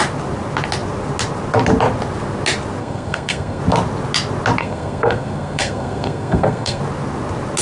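Pieces of milk chocolate being handled and dropped into a small pan of cream: an irregular run of small sharp clicks and snaps, about two a second.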